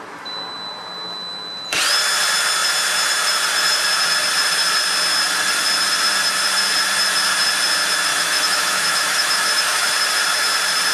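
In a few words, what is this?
cordless drill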